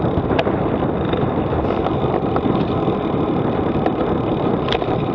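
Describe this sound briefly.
Steady wind rumble and road noise picked up by a bike-mounted camera as a road bike rolls over rough pavement, with a few short sharp clicks.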